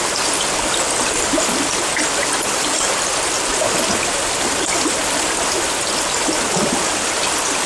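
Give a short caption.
Steady rain: an even hiss with many single drops ticking through it, and now and then a louder drip.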